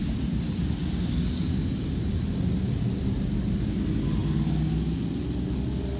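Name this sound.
motorcycle engine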